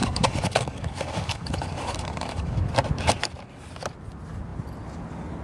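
Clicks and scrapes of a Nokia C7 phone being pulled out of its cardboard box tray and handled. The clicks come thick and sharp for about four seconds, then die down to a faint steady hiss.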